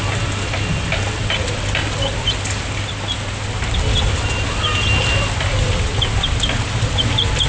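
Young chick peeping: faint, short high-pitched peeps, a few scattered at first and coming in quicker runs toward the end.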